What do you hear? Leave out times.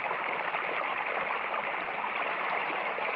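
Shallow stream flowing and trickling steadily over rocks, an even rushing-water sound with no change throughout.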